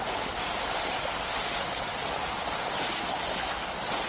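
Floodwater flowing and splashing over a street and sidewalk: a steady rush with several short, louder splashes.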